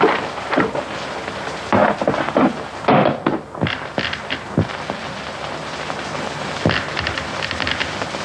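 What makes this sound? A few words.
knocking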